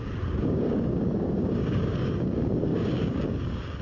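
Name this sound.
wind noise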